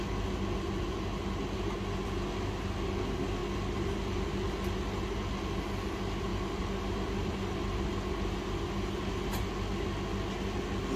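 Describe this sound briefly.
Hot air rework station blowing steadily while an IC is desoldered from a laptop motherboard: an even rushing hum with no change in level, and two faint clicks.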